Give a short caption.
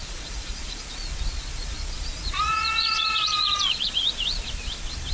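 Sheep bleating.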